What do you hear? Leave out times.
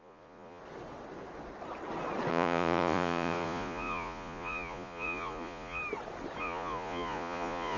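Sea waves washing in swells.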